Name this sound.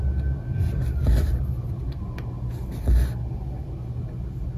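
cross-stitch needle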